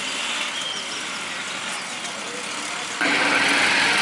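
Street traffic noise with vehicle engines running. About three seconds in it jumps suddenly louder, with a steady engine sound close by.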